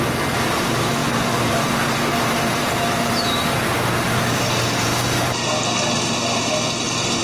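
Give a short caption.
Steady rush of circulating water and running pumps in a saltwater aquarium holding system.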